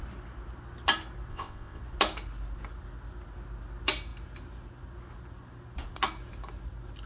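Sharp metal clicks and clinks of hand tools and parts as the carburettor and throttle cable are refitted on a Honda 300EX quad, about six ticks spaced a second or two apart with a short rattle near the end, over a low steady hum.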